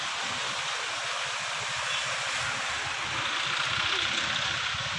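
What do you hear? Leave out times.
Vehicle engines running as they drive through knee-deep floodwater.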